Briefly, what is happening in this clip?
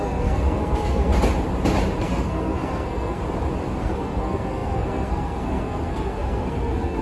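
Berlin U-Bahn F90 train running between stations, heard from inside the car: a steady low rumble of wheels on track with a steady whine from its three-phase AC traction drive.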